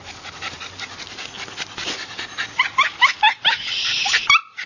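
Miniature pinscher with soft chewing and rustling in the grass at first, then a quick string of short, high, rising whimpering squeaks, followed by a breathy pant near the end.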